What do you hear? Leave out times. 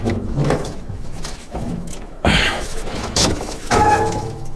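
Irregular clunks, knocks and scraping as scrap metal and a loaded sled are hauled and handled over snow and ice.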